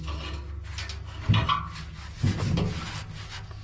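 Steel scraping and knocking as a YITAMOTOR clamp-on pallet fork is worked onto the lip of a tractor loader bucket and clamped: a few rubbing scrapes and knocks, the loudest about one and a half seconds in, over a steady low hum.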